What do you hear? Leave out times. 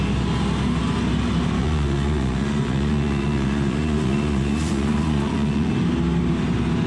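Excavator's diesel engine running steadily while the machine digs, heard from inside the cab, with pitched tones from the engine and hydraulics that come and go as the controls are worked.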